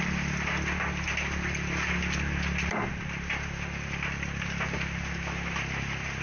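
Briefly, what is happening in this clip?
Kitchen work over a fire: a string of sharp knocks and clatters over a steady frying hiss.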